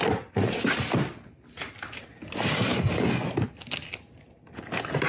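Plastic fidget toys being rummaged through in a plastic storage drawer: Wacky Tracks snap-link chains and zipper bracelets rattling and clicking against each other, with a couple of brief lulls.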